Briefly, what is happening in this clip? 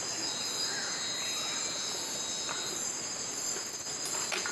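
Steady high insect drone with faster pulsing insect chirps above it, and a few short bird calls.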